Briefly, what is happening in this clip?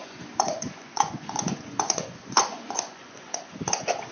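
Golden retriever mouthing and gnawing a Sphero robot ball, its teeth clicking irregularly on the hard plastic shell.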